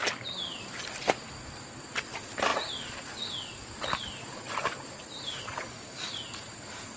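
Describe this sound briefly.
Insects buzzing steadily at a high pitch.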